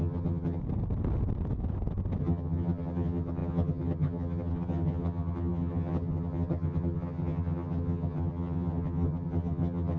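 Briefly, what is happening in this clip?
Steady rush of wind buffeting the microphone of a camera on a moving car at highway speed, mixed with deep road and driving noise. It stays even throughout, with no distinct engine note standing out.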